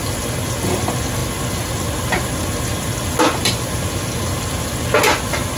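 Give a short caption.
Potato cubes deep-frying in a saucepan of oil, a steady low sizzle. A few sharp metal clinks of the wire skimmer basket against the pan.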